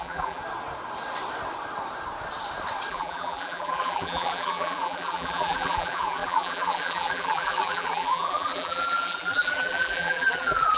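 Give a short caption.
Emergency vehicle siren sounding.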